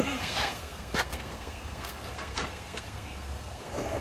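A removed car seat being manoeuvred out through a rear door: a short grunt of effort just after the start, then several sharp knocks and clicks of the seat's plastic and metal frame bumping the door opening.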